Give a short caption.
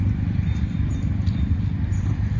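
Outdoor ambience: a steady low rumble with a few faint, short high chirps over it.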